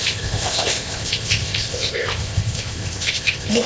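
Water running from a hose over hands being rinsed, with irregular small splashes as it falls onto a tiled floor.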